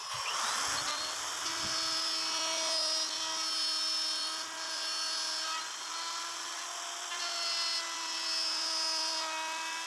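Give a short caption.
Electric wood router running at speed, its bit cutting grooves into a wooden panel: a steady high motor whine mixed with the rasp of wood being cut.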